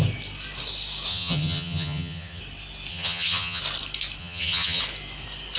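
A hand working a little water into gram flour in a steel bowl for a thick pakoda batter: soft, irregular wet squishing with a few light knocks.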